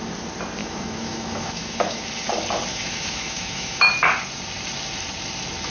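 Diced papaya and onion sizzling in hot oil in a frying pan, stirred with a slotted spatula, with a few knocks and one sharp ringing clink about four seconds in.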